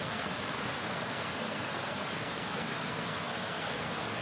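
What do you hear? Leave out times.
Steady rushing of water flowing along a shallow concrete canal and spilling over its low concrete edge in small cascades.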